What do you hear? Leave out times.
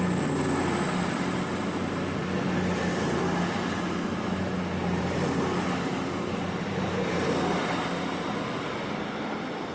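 East Midlands Railway Class 222 Meridian diesel multiple unit pulling away and running past close by, its diesel engines rising in pitch as they work harder.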